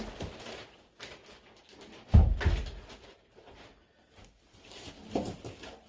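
A heavy Line 6 PowerCab 212 Plus guitar speaker cabinet set down on the floor with one loud low thud about two seconds in, followed by rustling of its plastic wrap and the cardboard box, and a smaller knock near the end.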